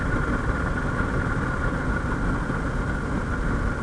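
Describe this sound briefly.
Suzuki XF650 Freewind's single-cylinder four-stroke engine running steadily under way at about 40 to 50 km/h, with road and wind rumble, picked up by a chest-mounted action camera's built-in microphone. The sound grows slightly louder as the bike gathers speed.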